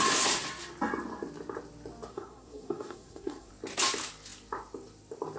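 Water poured into a large stainless steel steaming pot, splashing until it stops just under half a second in. A brief rustle about three and a half seconds in, then quiet handling sounds.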